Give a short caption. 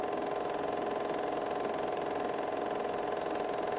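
8mm film projector running steadily, its motor and film mechanism making a continuous, unchanging mechanical hum.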